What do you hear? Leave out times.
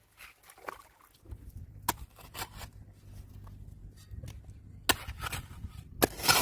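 A hoe digging into wet riverbank sand and mud.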